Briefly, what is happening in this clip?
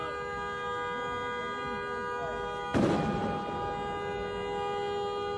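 A vehicle horn blaring continuously on one steady chord.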